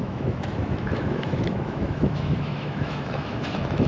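Low, even wind rumble on the microphone outdoors, with a few faint knocks in the first couple of seconds.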